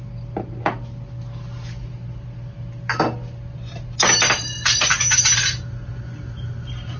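Kitchen utensils clinking against metal and glass: a couple of light clicks, then a loud run of ringing clinks lasting about a second and a half near the middle, over a steady low hum.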